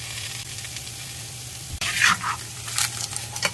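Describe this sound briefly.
Bánh xèo batter frying in an oiled pan, sizzling faintly, with a steady low hum underneath.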